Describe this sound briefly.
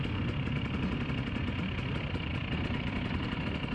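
Several motocross bike engines running together in a steady, dense drone.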